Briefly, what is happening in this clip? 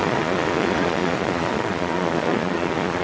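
Steady rush of a fast river mixed with the rolling rumble of a coal train of hopper cars passing along the far bank.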